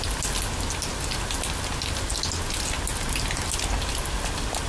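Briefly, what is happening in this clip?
Five kittens eating dry cat food from small plates.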